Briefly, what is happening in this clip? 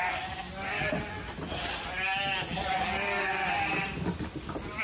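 A flock of ewes bleating, many quavering calls overlapping and following one another with short gaps.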